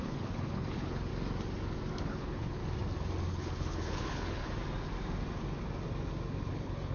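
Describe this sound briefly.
A motor vehicle on the move in town traffic: a steady low engine hum with road noise.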